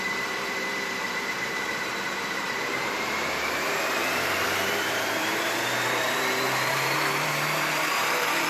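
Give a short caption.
VW New Beetle 1.8-litre turbocharged four-cylinder (AWV) running in gear on a chassis dyno, held at steady revs with a high whine.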